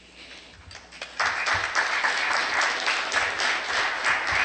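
Audience applause, starting about one and a half seconds in and carrying on steadily.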